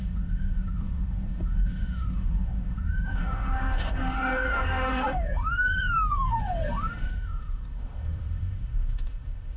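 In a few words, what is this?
siren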